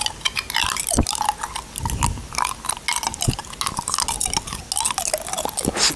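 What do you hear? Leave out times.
Mouth sounds close to an earphone's inline microphone.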